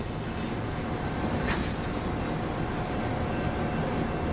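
Enclosed Amtrak Auto Train car carriers rolling slowly by on the rails: a steady heavy rumble of wheels and car bodies, with a faint high wheel whine in the first second and one short screech about one and a half seconds in.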